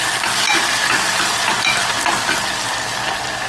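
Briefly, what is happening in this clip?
Chopped tomato frying in hot oil in a small nonstick pressure cooker with a steady sizzle, while a steel ladle stirs it, clinking against the pot several times.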